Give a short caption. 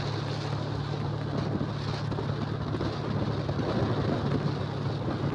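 Motorcycle engine running at a steady cruise, with a constant low hum and wind rushing over the microphone.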